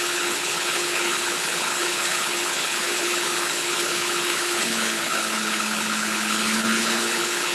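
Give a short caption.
Boring machine running as its boring bar rebores a motorcycle engine cylinder.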